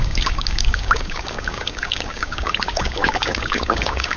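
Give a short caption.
Fish thrashing in shallow muddy water: a steady run of irregular wet splashes and slaps.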